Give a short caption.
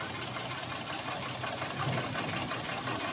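HighTex 72008R extra-heavy-duty automatic sewing machine stitching a dense bar-tack through a doubled climbing rope.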